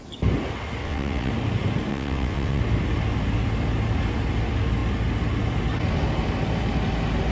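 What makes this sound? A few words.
fire engine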